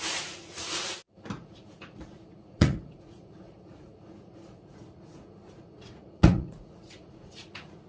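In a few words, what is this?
plastic bag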